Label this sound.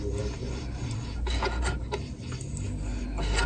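handling noise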